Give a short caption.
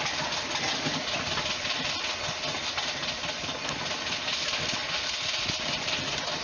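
Trotter one-ton road roller running and moving along, heard from the trailer it tows: a steady mechanical running with rattling.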